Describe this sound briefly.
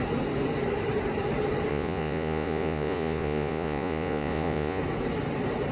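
R160 New York City subway car running at speed through a tunnel, heard from inside the car: a steady rumble of wheels on rails with faint steady tones above it.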